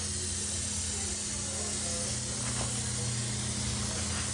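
Aerosol can of Plasti Dip spraying in one continuous, steady hiss, with a low steady hum underneath.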